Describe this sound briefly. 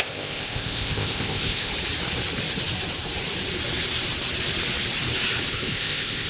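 Gas wok burner running at high flame with noodles sizzling in a steel wok.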